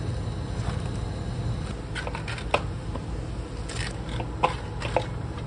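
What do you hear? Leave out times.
Wet steamed vegetables and cabbage leaves handled in a stainless steel steamer basket, soft squishing and rustling with a few sharp clicks of metal and glass.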